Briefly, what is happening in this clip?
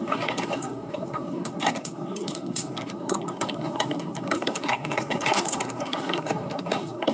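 Irregular small clicks and taps of a hand screwdriver on a toggle light switch's screw terminals and metal mounting strap as wires are tightened down and the switch is screwed into the wall box, over a steady low hum.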